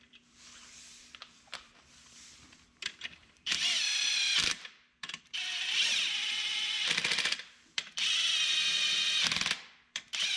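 A cordless power tool, run in four short bursts with its whine climbing in each, with a few light clicks before the first burst.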